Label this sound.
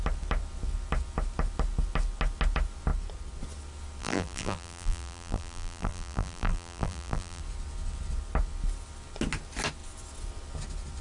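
oil pastel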